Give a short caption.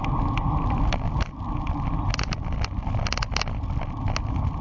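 Steady wind rumble on the microphone of a camera mounted on a road bicycle moving at speed, with road noise from the tyres on asphalt.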